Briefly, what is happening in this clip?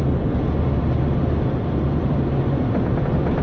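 Steady low rumble of a train running, heard from inside the carriage, with a few faint clicks from the wheels and rails.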